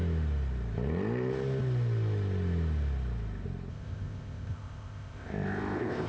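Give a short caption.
Mercedes-AMG GLB35's turbocharged 2.0-litre four-cylinder revved through its exhaust: two sets of three quick revs, each rising and falling in pitch.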